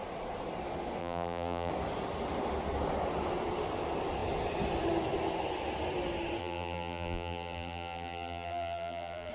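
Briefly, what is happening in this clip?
Keikyu N1000 series electric train pulling into an underground station, a continuous rumble of wheels and motors that peaks as it passes. As it brakes.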